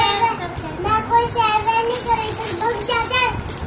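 Young girl's high-pitched voice talking in Hindi, in short phrases.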